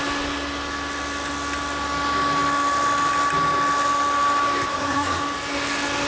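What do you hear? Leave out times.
Small battery-powered clip-on desk fan running fast, a steady motor hum and whine over rushing air.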